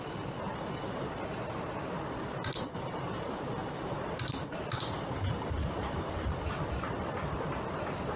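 Computer mouse clicking: a single click about two and a half seconds in, then a close pair of clicks near the middle, over a steady low hiss.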